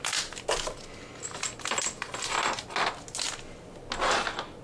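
Hands handling small RC car parts (turnbuckles with plastic ball ends), giving a string of light clicks and rattles, with a short rustle about four seconds in.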